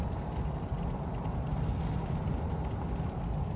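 Steady low rumble of a pickup truck driving at road speed, its tyre and engine noise heard from inside the cab.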